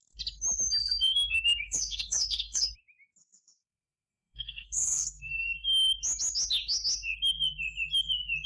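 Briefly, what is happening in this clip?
Hill blue flycatcher singing.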